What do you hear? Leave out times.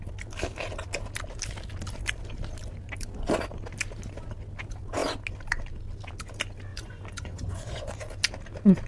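Close-miked mouth sounds of eating soft dal khichdi by hand: wet chewing, lip smacks and clicks at an uneven pace, with squelching as fingers mix the soft rice and lentils. A steady low hum sits underneath.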